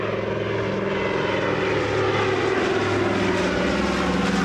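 Douglas C-47 Dakota's twin radial piston engines and propellers running steadily as the aircraft passes low overhead, the engine note shifting slightly about halfway through.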